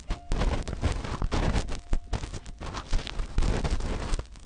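Close-up ASMR ear-massage sounds on the microphone: quick, irregular scratching and rubbing broken by sharp taps and knocks.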